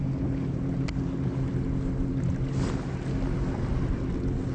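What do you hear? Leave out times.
Steady electric hum of a bass boat's trolling motor.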